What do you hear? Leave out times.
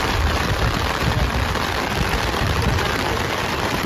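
Steady rain falling on an umbrella held over the phone: a dense, even hiss with an uneven low rumble beneath it.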